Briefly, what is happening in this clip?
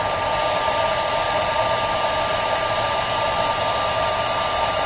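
Handheld hair dryer blowing steadily with a whine.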